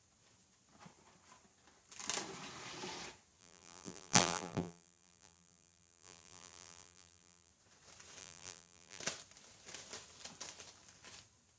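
Plastic wrap crinkling in irregular bursts as a loaf of bread is wrapped by hand, with one sharp knock about four seconds in.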